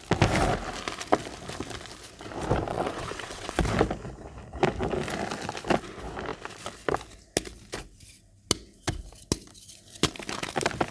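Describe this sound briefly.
Reformed gym chalk blocks crushed and crumbled in bare hands: dry crunching and crackling with sharp snaps, in irregular bursts separated by short pauses between squeezes.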